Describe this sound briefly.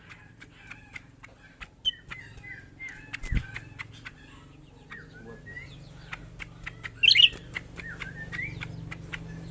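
Small caged songbird chirping and twittering.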